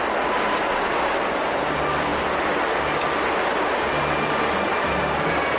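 Shallow river flowing over a pebble bed: a steady rush of running water.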